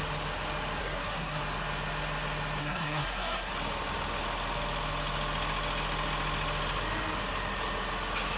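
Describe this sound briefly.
Dennis Dual Control side-loading garbage truck's engine running as it moves slowly up to the kerbside bins.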